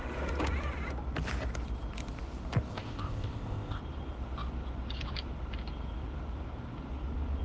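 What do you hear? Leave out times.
Videocassette recorder's tape mechanism clicking a few times as it takes the tape and starts playing, over a low steady hum.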